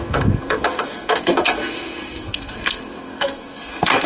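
Scattered clicks and knocks of a screwdriver and the plastic back casing of a CRT television as the casing is handled and screwed back on, with one louder knock near the end.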